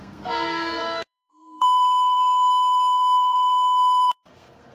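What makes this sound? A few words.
train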